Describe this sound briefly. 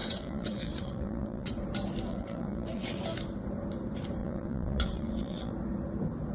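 Utility knife blade scraping and slicing through kinetic sand packed in a plastic cookie-cutter mould: a series of short, irregular scraping strokes. A steady low hum runs underneath.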